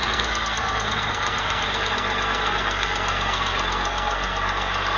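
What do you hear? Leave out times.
Small crawler bulldozer's diesel engine running steadily under load as the blade pushes wet soil.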